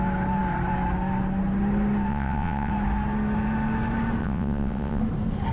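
Volvo V60 Polestar engine pulling hard at steady revs, heard from inside the cabin, with the tyres squealing as the car is thrown through the turns; the revs drop off near the end.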